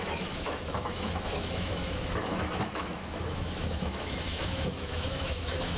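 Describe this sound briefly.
Hyundai hydraulic excavator working: its diesel engine runs steadily under a wavering hydraulic whine, with repeated clanking and rattling throughout.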